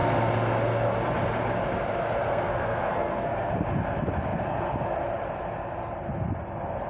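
Rear BNSF EMD SD70ACe locomotive of a loaded coal train passing close by, its diesel engine drone dropping away after about two seconds. Then the train's wheels on the rails rumble and fade steadily as it moves off, with a few low thumps.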